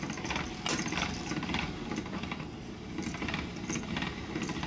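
Hand-cranked pasta machine turning, its spaghetti cutter rattling and clicking as a sheet of dough is cut into spaghetti, with a sharper knock about a second in.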